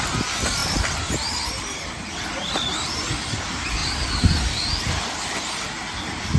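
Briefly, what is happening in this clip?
Electric 1/10-scale off-road RC buggies racing on a dirt track: the high whine of their electric motors rises and falls with the throttle. Several low thumps come through.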